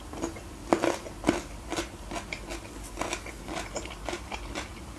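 Close-miked chewing of a bitten pickled gherkin: irregular wet crunches and mouth clicks, loudest about a second in.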